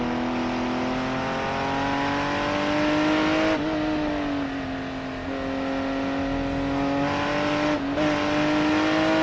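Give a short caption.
Singer Porsche 911 DLS's naturally aspirated 4.0-litre flat-six, heard from on board at racing speed. The revs climb in long rising pulls and fall back sharply several times as the car is driven hard through the gears and corners.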